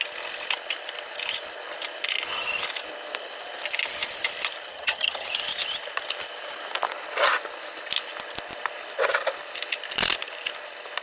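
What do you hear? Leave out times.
Pliers and fingers working at the wiring connectors on a 3D printer's mainboard: scattered sharp clicks and short scrapes of metal and plastic.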